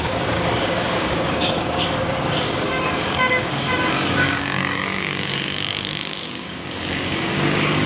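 Belarus ("Rusi") tractor's diesel engine running steadily as the tractor creeps forward, with street traffic and short horn toots a few seconds in.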